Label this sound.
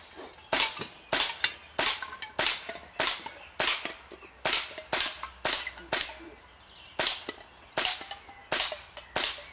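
air gun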